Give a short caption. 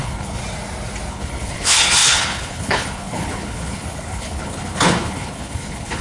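Repair-shop background.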